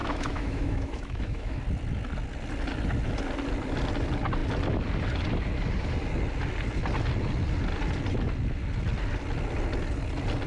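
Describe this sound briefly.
Wind buffeting the microphone over the steady rumble and rattle of a mountain bike riding down a trail, with scattered knocks from bumps.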